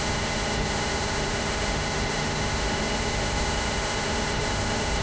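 Steady hiss with a constant electrical hum, the recording's own background noise, unchanging throughout.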